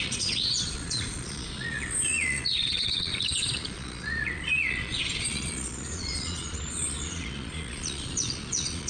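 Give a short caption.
Small songbirds singing.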